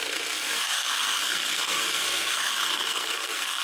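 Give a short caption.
Bosch Professional jigsaw with an Expert blade cutting slots into 18 mm plywood, running steadily under load.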